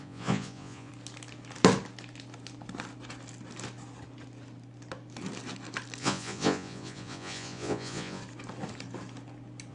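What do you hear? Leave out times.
Packing tape and clear plastic wrap being picked at, peeled and torn off a cardboard box: irregular crinkling with sharp rips here and there.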